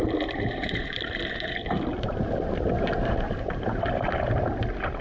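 Muffled underwater sound of water sloshing and bubbling around a snorkeler swimming near the surface, with a low rumble and scattered small clicks.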